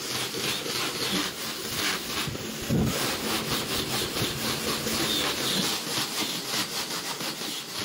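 Sanding disc on an angle grinder rubbing over wooden slats in many short, scratchy strokes. A single low thump about two and a half seconds in.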